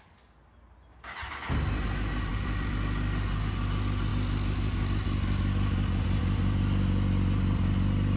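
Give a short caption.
A 2014 BMW HP4's inline-four engine is cold-started.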